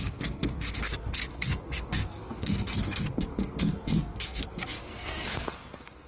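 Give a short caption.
Felt-tip marker writing on cardboard: a quick, irregular run of short scratching strokes, with the phone rubbing close against the surface.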